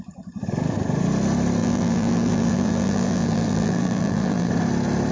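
The engine of the vehicle carrying the camera picks up from a slow pulsing pace about half a second in, then runs steadily, with wind rushing over the microphone.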